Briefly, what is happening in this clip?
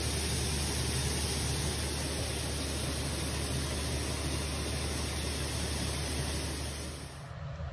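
Shelled corn pouring through a metal grate: a steady rushing hiss over a low machinery hum.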